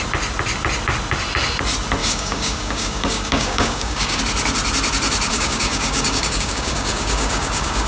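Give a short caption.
Ink pen drawing on paper.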